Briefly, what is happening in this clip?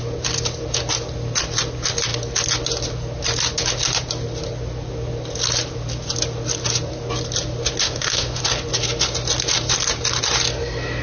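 Thin holographic nail transfer foil crinkling and crackling under the fingertips, with small sharp clicks, as it is blotted onto a practice nail tip and peeled away.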